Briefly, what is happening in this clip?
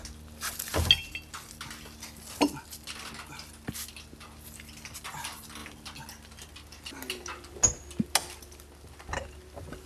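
Irregular metallic clicks and clanks of a high-lift jack being worked and metal pier-block brackets being fitted under the edge of a wooden shed, over a faint steady low hum.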